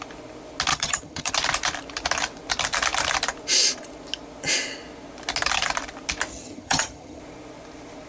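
Typing on a computer keyboard: irregular bursts of quick key clicks with short pauses between them, and one louder clack about six and a half seconds in.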